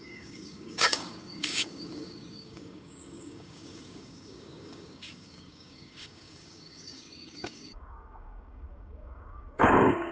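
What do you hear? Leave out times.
Birds chirping over a steady outdoor hum.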